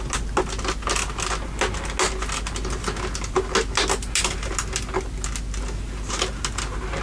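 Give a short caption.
Irregular sharp plastic clicks and ticks as fingers work around the edge of an LG W2261V monitor's clip-fastened front bezel to pry it loose, with a few louder snaps scattered among them.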